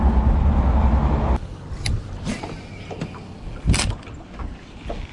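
A steady low rumble that cuts off abruptly about one and a half seconds in. Light clicks and knocks of a baitcasting rod and reel being handled follow, with one louder thump about four seconds in.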